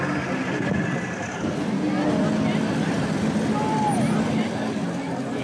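Crowd of people talking as they walk past outdoors, over a steady low hum, with one sharp knock about half a second in.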